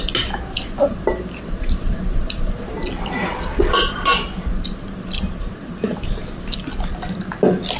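Eating by hand: chewing close to the microphone, fingers working rice on a plate, and scattered short clicks. A bite into a cucumber slice comes about seven and a half seconds in.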